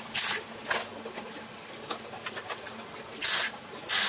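MIG welder tack-welding a steel repair panel onto a car's A post: a series of short crackling bursts, each a fraction of a second, in two groups with a quiet gap of about two seconds between them.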